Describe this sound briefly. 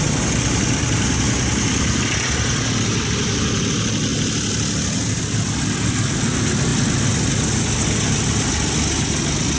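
Engines of vintage farm tractors running at low revs as they drive slowly past one after another. The engine pitch steps slightly a few times as each tractor comes by.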